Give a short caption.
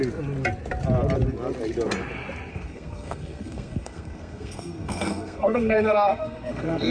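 Metal cooking pots and a ladle clinking.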